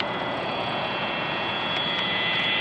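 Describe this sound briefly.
Boeing 727-200's Pratt & Whitney JT8D turbofans running at taxi power as the trijet turns onto the runway: a steady rush with a high whine on top.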